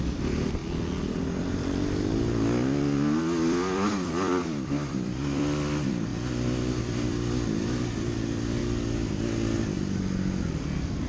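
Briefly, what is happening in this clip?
Dirt bike engine running hard under the rider, its pitch climbing and dropping again and again as the throttle is worked and gears change.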